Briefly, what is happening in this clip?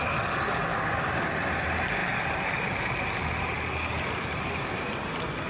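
Model railway train running past: a model Class 31 diesel locomotive hauling a rake of covered hopper wagons, a steady mechanical running sound.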